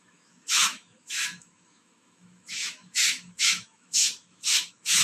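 Aerosol can of foaming kitchen cleaner sprayed in short hissing bursts: two, a brief pause, then six more at about two a second.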